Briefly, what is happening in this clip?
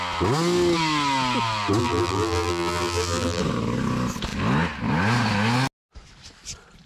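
Two-stroke dirt bike engine revved hard up and down again and again as it labours up a slick hill.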